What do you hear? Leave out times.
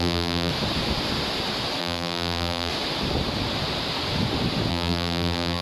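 Strong wind buffeting the microphone over the rush of a rough, storm-driven sea churning in a ship's wake.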